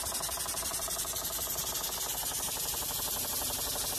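Model single-cylinder horizontal mill-type steam engine running on compressed air at about 40 psi. Its exhaust puffs and mechanism clatter in a fast, even beat.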